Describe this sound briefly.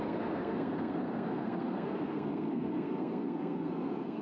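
A Boeing 747-436's four Rolls-Royce RB211-524G turbofan engines at takeoff thrust.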